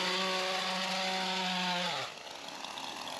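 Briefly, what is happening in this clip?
Two-stroke engine of a gas lawn edger running at high revs.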